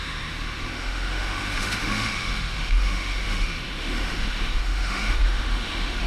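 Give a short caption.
ATV engine running along a trail, its pitch rising and falling again and again with the throttle over a steady low rumble.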